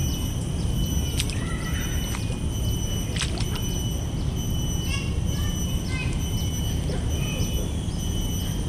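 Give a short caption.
Outdoor garden ambience: birds chirping now and then over a steady low rumble and a constant high-pitched tone.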